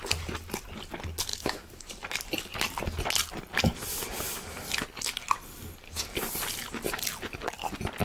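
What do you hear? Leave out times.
Close-miked open-mouth chewing and lip smacking while eating baked chicken and couscous with vegetables: a continual run of irregular wet clicks, smacks and bites.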